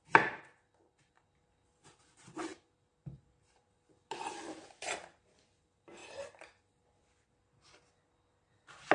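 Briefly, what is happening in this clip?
Knife cutting food on a cutting board: a few separate cuts.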